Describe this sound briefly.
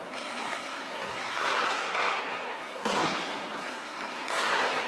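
Hockey skate blades scraping and carving on ice, mixed with sharp knocks of stick and puck and thuds of goalie pads, a dozen or so in irregular succession.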